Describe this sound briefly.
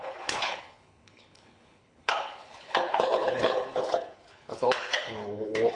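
Hand tools and steel suspension parts clinking and clanking as a wrench works the bolts of a rear hub and knuckle assembly.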